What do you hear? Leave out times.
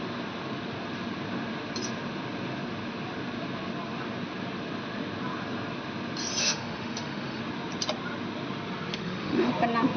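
Noodles stir-frying in a wok over a gas flame: a steady frying noise, with a perforated ladle clinking and scraping against the pan a few times as the noodles are tossed.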